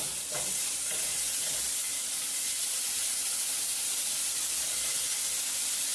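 Chicken sizzling steadily on a hot grill pan, with a few light knocks in the first second or so as the pieces are flipped.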